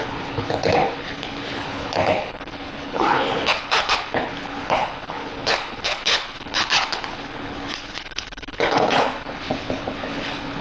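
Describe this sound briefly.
Rotary leather hole-punch pliers worked on a leather knife sheath: a run of irregular sharp metal clicks and snaps as the jaws close through the leather and the tool is handled.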